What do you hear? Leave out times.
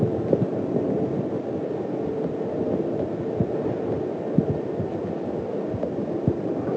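Steady low hum of room noise with a few dull low thumps.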